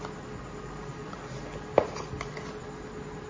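A paper sticker being peeled off a glossy sticker sheet, with faint ticks of paper handling and one sharp tap about two seconds in.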